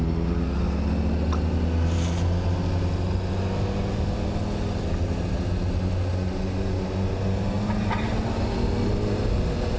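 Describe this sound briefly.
Honda CBR sport bike's engine under way, its note climbing as it accelerates early on and again later.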